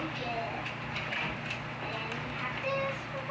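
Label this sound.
child voice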